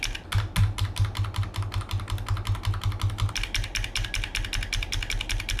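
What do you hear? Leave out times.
Razer optical keyboard switches with the keycaps removed, pressed rapidly over and over. The purple clicky switch gives sharp, bright clicks, and the red linear switch a lower, less crisp clacking. The two take turns: clicky first.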